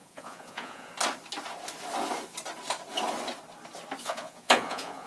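Cables being unplugged and plastic computer-equipment cases handled on a desk: scattered clicks and rustles, with a sharp knock about four and a half seconds in.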